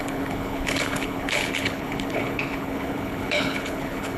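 Wooden chopsticks stirring boiling cassava leaves in an aluminium pot, with a few sharp clicks and knocks against the pot, the loudest nearly three and a half seconds in. A steady low hum from the induction cooker runs underneath.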